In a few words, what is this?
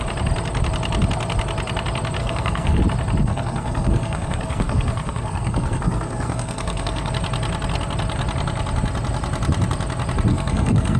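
tractor engine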